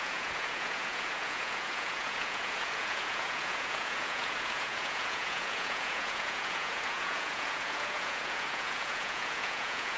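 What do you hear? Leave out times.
Large concert audience applauding steadily, a sustained ovation of dense clapping with no break.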